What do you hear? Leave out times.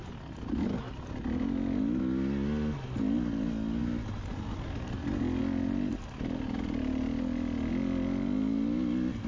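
Dirt bike engine running under changing throttle, its pitch rising and falling again and again, and dropping away briefly several times as the rider backs off.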